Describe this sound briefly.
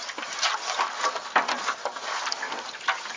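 A hand squishing and kneading flour and water into a wet batter in a metal plate, giving a run of quick wet clicks and crackles.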